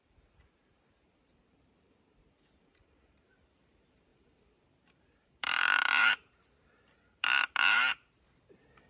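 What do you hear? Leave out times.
A crow cawing in two runs.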